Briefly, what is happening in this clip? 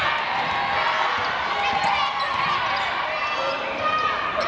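A basketball dribbling on a hardwood gym floor during play, with a crowd chattering and calling out in the echoing arena.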